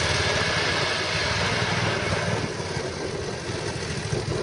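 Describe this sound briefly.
2002 Exmark 52-inch Turf Tracer HP walk-behind mower's Kawasaki FH500V V-twin engine running steadily as the machine is driven across grass.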